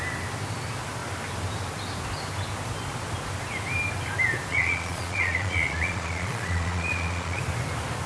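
Birdsong: short whistled chirps and phrases from a small bird, a few near the start and a busier run in the second half, over a faint steady low rumble.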